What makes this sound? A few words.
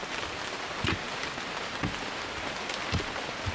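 digging tool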